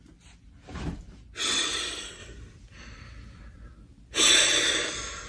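A man's breathy exhales, faint: a short one about one and a half seconds in and a longer one near the end that trails off, like sighs.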